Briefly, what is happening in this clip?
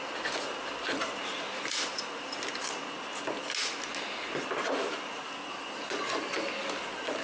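Handling of a Smove smartphone gimbal's plastic phone clamp as it is adjusted, opened and a smartphone fitted into it.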